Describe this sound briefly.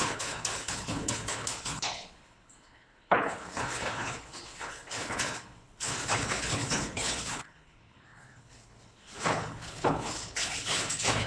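A steel trowel scraping and dropping wet concrete among steel rebar in a slab form, in several bursts of scrapes and knocks.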